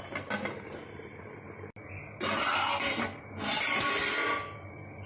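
A steel plate lid clinking against an aluminium cooking pot as it is lifted off, followed by two louder, noisy rushes of about a second each, like metal being handled and scraped.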